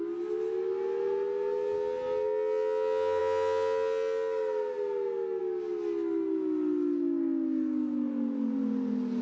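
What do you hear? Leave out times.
FS&S Thunderbolt 1000AT rotating-horn warning siren sounding the attack signal.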